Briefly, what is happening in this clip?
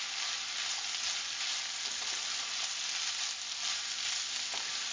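Chopped jackfruit seeds sizzling in a hot non-stick pan while a spatula stirs them, scraping across the pan.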